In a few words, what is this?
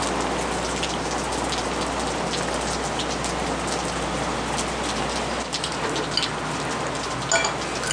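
rain, cutlery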